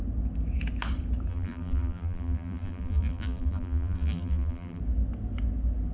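Small plastic clicks and scrapes from handling a Nokia 3155i flip phone as its back cover is taken off and its battery handled, with one sharper click about a second in, over a steady low hum.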